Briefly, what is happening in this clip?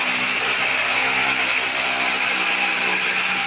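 Corded electric drill running steadily as it bores into a plastered masonry wall. The motor's pitch shifts a few times as the bit bites.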